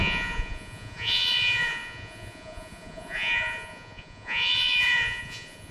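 Domestic cat meowing repeatedly: five meows spaced a second or two apart. The first meow starts with a low thump.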